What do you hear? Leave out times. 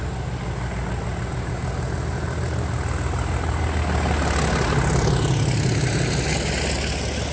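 Class 37 diesel locomotive approaching and passing under power, its English Electric V12 diesel engine growing louder as it throttles up, with a high whistle that climbs in pitch.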